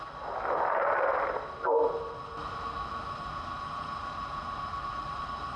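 A recording of the alien heptapods' calls played back: a low, rough call lasting about a second, then a short louder blast about one and a half seconds in, followed by a steady hum with faint high tones.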